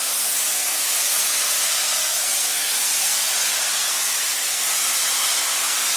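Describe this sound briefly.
High-pressure washer jet spraying a tiled exterior wall, a loud steady hiss of water striking the tile over a low steady hum.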